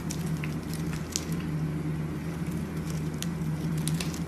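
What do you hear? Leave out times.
A utility-knife blade shaving and slicing bars of soap: faint, irregular scraping crackles as flakes peel off and fall, over a steady low hum.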